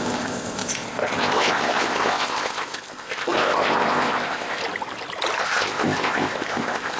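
Small waves lapping at a lake shore: a wash of water that swells and fades about every two seconds, with little splashes.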